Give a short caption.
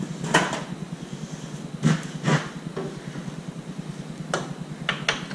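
Irregular metallic clinks and knocks of a steel pry bar and tools against a car's lower control arm and suspension as the arm is levered and wiggled to line up its bolt holes.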